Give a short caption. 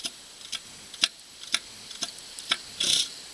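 Northern elephant seal bull giving its territorial threat call.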